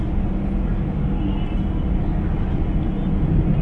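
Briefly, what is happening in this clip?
Steady low engine rumble with a faint constant hum.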